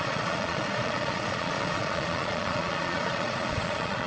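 MAP gas torch flame burning with a steady, even hiss.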